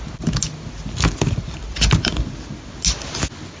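Small metallic clicks from a North American Arms Mini Master .22 Magnum pocket revolver being reassembled, its cylinder pin pushed back into the cylinder, with a sharper, louder click about three seconds in.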